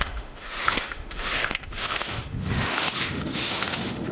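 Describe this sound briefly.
Slalom skis scraping and carving on hard-packed snow, one rasping stroke after another as the skier turns through the gates, with sharp clacks of gate poles being struck.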